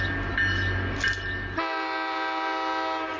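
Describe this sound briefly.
Air horn of MBTA's EMD GP40-MC diesel locomotive 1120 sounding two blasts as the commuter train approaches.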